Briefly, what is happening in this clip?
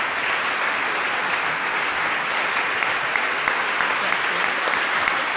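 Audience applauding steadily.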